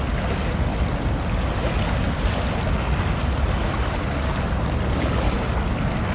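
Steady outdoor wind rumble on the microphone over the wash of choppy sea water, with no distinct engine sound.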